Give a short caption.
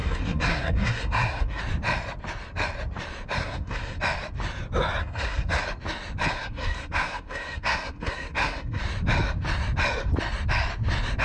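A runner's heavy, rhythmic panting during a hard tempo-pace run.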